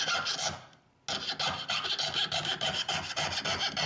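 Jeweler's saw cutting through a metal pendant held in a saw vise: quick rasping back-and-forth strokes, about four a second, with a short pause about a second in before sawing resumes.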